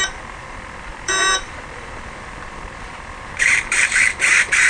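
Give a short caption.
Brushless ESC beeping through the motor after the LiPo battery is plugged in: a few single beeps and short runs of tones, its power-up and arming signals.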